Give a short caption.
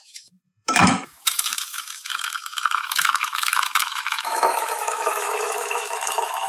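A metal spoon repeatedly tapping the back of a halved pomegranate to knock the seeds into a glass dish, giving many sharp irregular taps.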